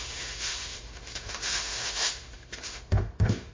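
Paper wrapper being peeled and torn off a can of refrigerated biscuit dough, a rustling, crinkling tear for about three seconds. Two short, heavy thumps follow close together about three seconds in.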